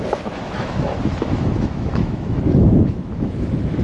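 Wind buffeting the camera microphone while walking, swelling into a stronger gust near the end.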